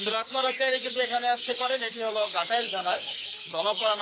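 Many caged birds chirping and chattering together, with a man talking over them.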